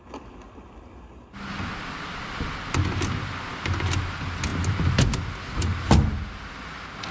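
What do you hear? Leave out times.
Sheet-metal cover panel being set in place on an excavator, with scattered knocks and clicks.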